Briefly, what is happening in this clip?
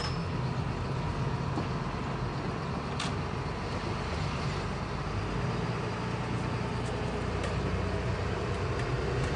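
Thomas C2 school bus engine running steadily, heard from the driver's seat.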